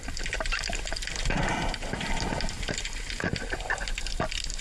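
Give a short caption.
Water gurgling and churning around an underwater camera as the diver moves, with irregular louder whooshing surges and a constant crackle of small clicks.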